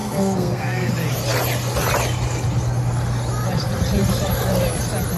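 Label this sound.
RC car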